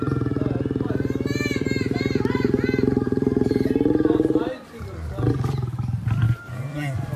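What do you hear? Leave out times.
White lions mating.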